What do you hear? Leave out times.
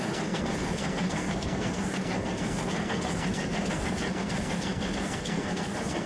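Steam-hauled passenger train running along the line, heard from an open carriage window: the steady rumble of the coaches' wheels on the rails, with a faint regular beat throughout.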